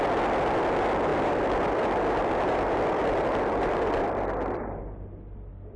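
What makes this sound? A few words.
crowd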